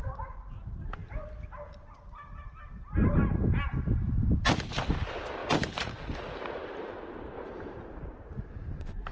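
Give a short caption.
Hounds baying in the distance.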